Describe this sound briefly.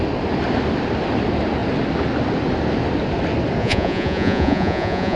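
Waves washing against the jetty rocks, with wind buffeting the microphone. A faint low hum runs underneath, and a few sharp clicks stand out.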